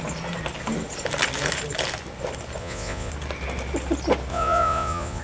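A cat meows once, briefly, about four and a half seconds in, among a few faint clicks and knocks.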